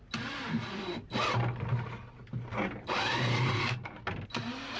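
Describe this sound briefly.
Power drill boring holes through a plastic five-gallon bucket. It runs in about nine short bursts, speeding up and slowing down in pitch, with the bit chewing through the plastic.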